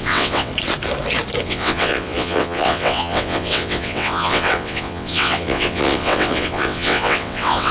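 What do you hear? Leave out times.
Close-miked biting and chewing of crunchy crumb-coated fried corn dogs with stretchy melted cheese inside: a dense, irregular run of crisp crackles and crunches with chewing between bites.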